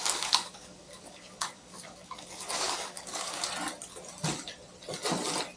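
Plastic wrapping crinkling and rustling in irregular bursts as wrapped items are handled and turned over, with a few sharp clicks.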